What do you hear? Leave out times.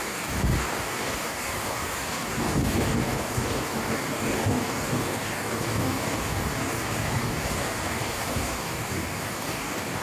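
Thunderstorm: steady rain hiss.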